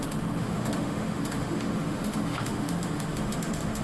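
Computer keyboard and mouse clicks: scattered single clicks, then a quick run of about a dozen near the end, over a steady low hum.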